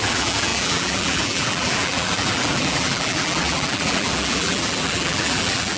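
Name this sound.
rain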